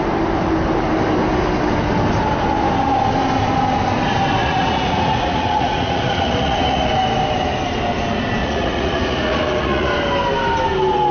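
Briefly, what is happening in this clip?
Tokyo Waterfront Area Rapid Transit 70-000 series electric train arriving.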